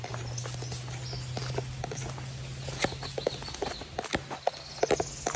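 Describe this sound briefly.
Irregular footsteps and sharp knocks and snaps.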